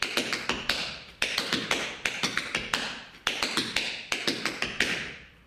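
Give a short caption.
Metal taps of tap shoes striking a hard studio floor, dancing the cross-the-buckle step.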